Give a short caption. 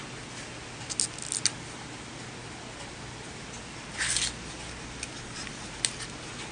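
Light clicks and scrapes of fingers handling and twisting thin component wire leads together, with a few sharper clicks scattered irregularly.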